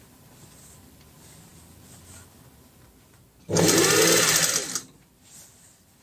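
Industrial sewing machine stitching in one short, fast run of about a second, starting about three and a half seconds in and stopping abruptly.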